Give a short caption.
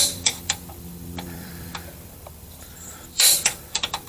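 Spring-loaded automatic center punch snapping against the sheet steel of the frame rail, marking spot welds for drilling.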